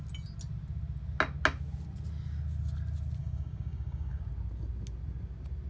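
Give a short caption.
Metal hand tools clinking on a wooden workbench as a turbocharger is taken apart.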